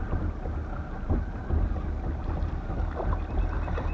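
Water slapping against the hull of a small fibreglass boat under way, with wind rumbling on the microphone. Near the end a fast, even ticking starts as a hooked fish strikes the trolled lure and the reel's drag gives line.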